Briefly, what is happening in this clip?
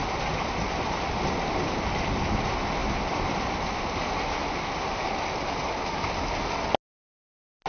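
Heavy summer downpour: a steady, even hiss of pouring rain.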